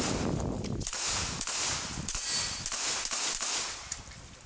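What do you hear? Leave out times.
A low rumble.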